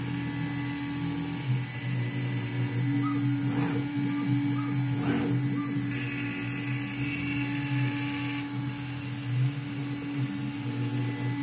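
DIY CNC router cutting a pocket in a board: the spindle and bit run with a steady hum and high whine while the stepper-driven gantry moves the cut along. A higher tone joins for about two seconds around the middle.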